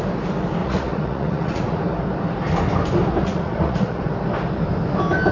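Streetcar running on its rails, heard from inside the car: a steady low rumble with occasional short clicks and knocks from the track.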